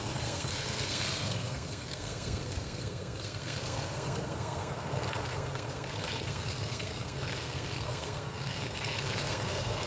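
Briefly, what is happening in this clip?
Blizzard wind blowing in a steady rush that swells and eases a little, with a low rumble of wind on the microphone underneath.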